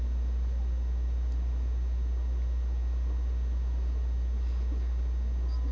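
A loud, steady low hum with a faint hiss above it, unchanging throughout.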